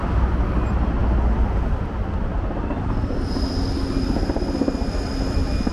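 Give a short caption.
Busy city street traffic heard from a bicycle: a steady wash of vehicle engine and tyre noise.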